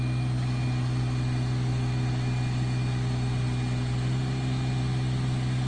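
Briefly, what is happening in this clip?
Mini excavator's diesel engine running steadily while its boom works a vacuum slab lifter.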